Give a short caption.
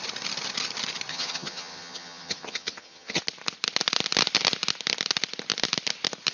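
Ground fountain fireworks spraying sparks.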